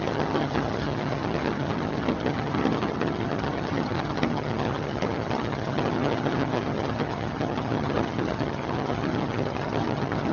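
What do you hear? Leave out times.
Steady rain falling, an even hiss with scattered drop ticks.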